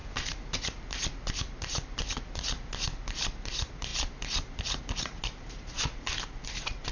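A deck of tarot cards being shuffled by hand: a steady run of short card swishes, about five a second.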